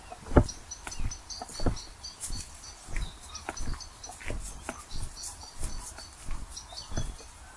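Footsteps of a walker, about three steps every two seconds, with small birds chirping in quick runs of short high notes over them.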